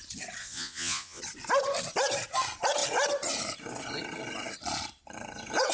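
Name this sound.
dog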